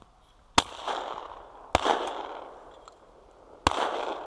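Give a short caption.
Three shotgun shots.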